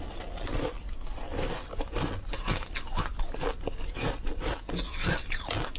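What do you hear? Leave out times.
Ice coated in matcha green tea powder being bitten and chewed, a steady run of sharp, crackly crunches as the frozen chunks break between the teeth.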